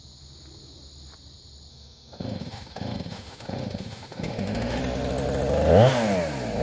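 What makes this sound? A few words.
chainsaw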